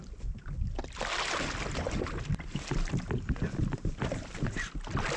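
Wind rushing over the microphone in two strong gusts, over water slapping against a jet ski's hull.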